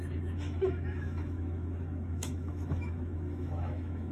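Steady low hum of a hospital room, with a short voice sound about a second in and a sharp click about two and a half seconds in.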